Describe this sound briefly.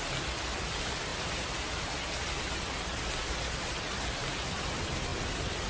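Heavy rain falling steadily.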